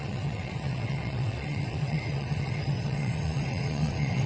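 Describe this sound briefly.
Steady low rumble of outdoor city background noise, with traffic.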